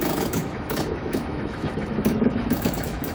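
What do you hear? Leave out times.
Hyundai Rotem hydrogen fuel-cell electric tram rolling slowly on steel rails, its wheels scraping and clicking irregularly over the old siding track.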